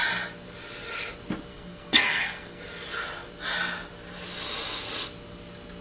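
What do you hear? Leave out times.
Eating spicy noodles from a bowl with a fork: scattered clinks and scrapes of the fork against the bowl, between heavy breaths from the chili heat.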